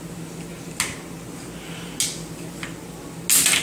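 A couple of faint plastic clicks, then a louder snap near the end as an Aurelus Howlkor Bakugan's spring-loaded plastic ball pops open into its figure.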